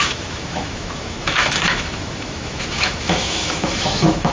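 A sheet of origami paper rustling and sliding under the hands as it is folded in half and the crease is smoothed flat, in a few short brushing swishes.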